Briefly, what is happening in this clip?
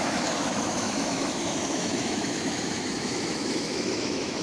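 Stream water rushing steadily over rocks in a small cascade.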